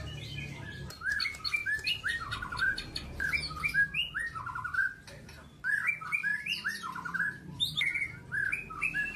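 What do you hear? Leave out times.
Many caged songbirds calling at once: a dense, unbroken chatter of quick runs of short chirps, with a few lower rising whistles now and then and a low hum underneath.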